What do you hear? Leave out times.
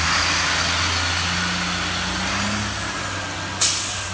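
Diesel engine of a heavy FDNY tow truck running as it pulls past.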